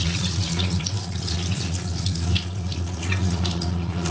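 Milky rinse water from washed Japanese rice pouring steadily out of a tilted stainless-steel bowl into a stainless-steel sink.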